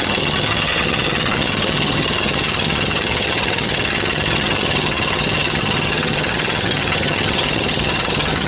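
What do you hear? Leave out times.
Impact wrench spinning the screw of a ball joint press: two short blips.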